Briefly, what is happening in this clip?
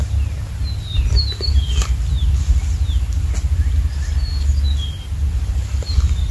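A titanium trowel on a short wooden handle chopping into wet clay soil, a few separate strikes. Small birds chirp in the background over a low steady rumble.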